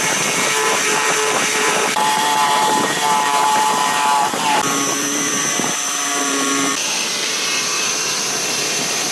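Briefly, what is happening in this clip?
Makita corded jigsaw cutting a curve through a wooden board panel. The motor whine shifts in pitch as the load changes.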